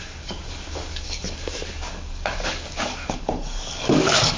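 Handling noise: scattered light clicks and knocks, with a louder clatter about four seconds in.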